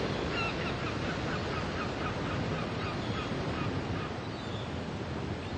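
A run of short honking calls, about three a second, stepping slowly down in pitch for some three seconds, over a steady rush of wind and sea noise.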